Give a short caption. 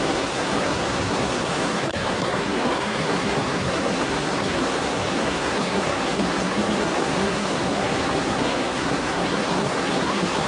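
Steady rushing of running water, like a stream or small waterfall, holding an even level throughout.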